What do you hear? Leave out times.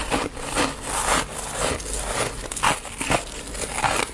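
Close-miked biting and chewing of chunks of freezer frost: a dense, irregular run of crisp crunches that keeps going without a break.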